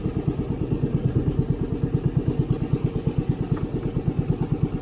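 Small boat engine running steadily at low revs, a rapid, even thudding pulse.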